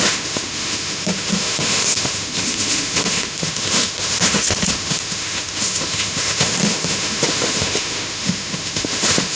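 Kittens playing with a feather wand toy on a bedspread: faint, irregular taps, soft knocks and rustles as they pounce on and bat at the toy, with a quick flurry of taps about halfway through.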